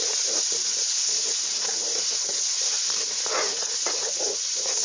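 Puréed tomatoes sizzling in hot ghee with fried onions and spices: a loud, steady hiss. A metal slotted spoon stirs through it.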